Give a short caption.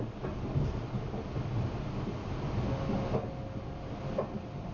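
Metro-North electric commuter train heard from inside the car while running at speed: a loud, steady rumble with irregular knocks of the wheels over the track.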